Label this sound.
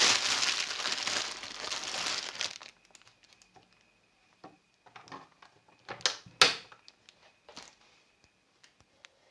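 knife cutting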